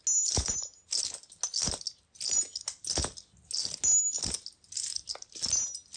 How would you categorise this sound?
Sound effects > Human sounds and actions